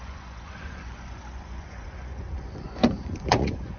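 Rear door of a Lincoln Nautilus SUV being opened: two sharp clicks about half a second apart near the end, as the handle is pulled and the latch releases, over a steady low rumble.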